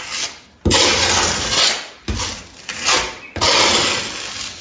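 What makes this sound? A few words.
putty knife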